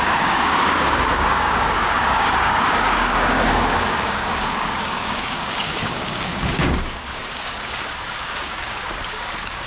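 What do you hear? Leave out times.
A car passes by.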